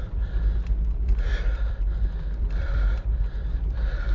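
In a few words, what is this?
breathing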